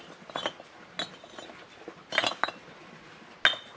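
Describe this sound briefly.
Engine of the vehicle hauling the brick trailer running steadily and slowly fading as it moves off.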